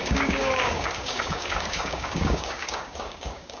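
A room full of people shifting and bowing down onto the floor: scattered, irregular knocks and thumps of knees, hands and bodies, with low murmured voices.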